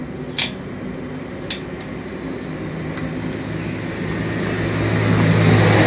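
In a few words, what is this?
vehicle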